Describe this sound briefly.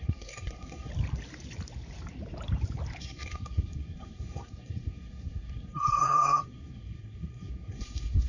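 Baby macaque crying.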